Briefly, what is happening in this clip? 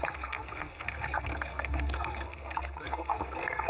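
Rapids rushing and splashing against a canoe's hull, with many irregular short splashes over a steady low rumble.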